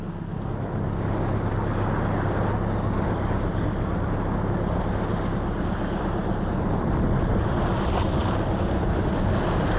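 Small sea waves washing onto a sandy beach, with wind rushing on the microphone. A low steady hum runs underneath, and the wash grows a little louder past the middle.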